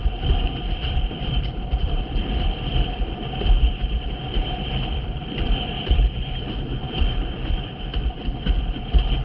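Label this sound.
wind noise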